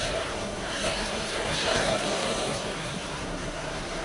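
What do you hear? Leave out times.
Boeing 787-9 airliner's twin turbofan engines at takeoff power during the takeoff roll: steady jet noise with a held whining tone.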